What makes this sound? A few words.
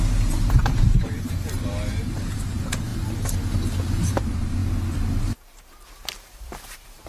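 wind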